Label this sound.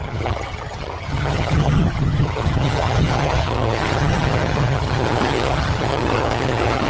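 wind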